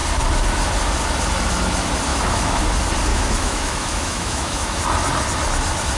楊梅區民富路三段, Taoyuan City - Next to the railroad tracks
Next to the railroad tracks, Traffic sound, Cicadas, The train passes by, Zoom H2n MS+XY